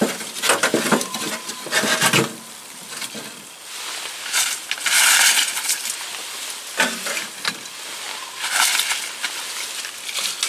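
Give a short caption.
Split wood and spruce feather sticks being handled and laid into the firebox of a homemade steel woodstove, building an upside-down fire: scattered wooden clacks and knocks in clusters.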